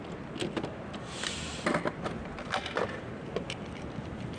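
A spice mill and utensils handled over a food processor bowl during seasoning: a short grinding hiss, then three sharp clicks, the last two in quick succession.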